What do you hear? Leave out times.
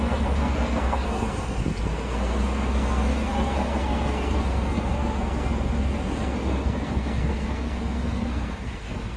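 Heavy diesel earthmoving machinery running: a deep, steady engine drone with a fainter whine that rises and falls above it.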